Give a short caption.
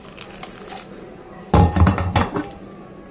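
Hot milky karak chai poured from a steel pan through a steel mesh strainer into a mug, a soft, steady stream of liquid.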